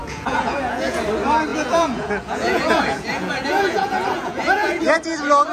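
Several people talking over one another: lively group chatter, with no other sound standing out.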